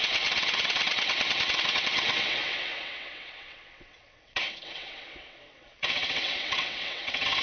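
Machine guns firing long, rapid bursts of automatic fire, a dense loud clatter that fades out about halfway through. A single sharp shot follows, then another long burst starts about five and a half seconds in.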